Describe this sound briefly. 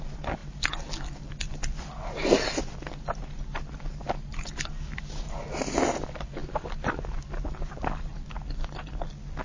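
Close-miked sounds of a person biting into and chewing soft dumplings in chili oil: many small wet mouth clicks, with a few longer, louder moments, over a steady low hum.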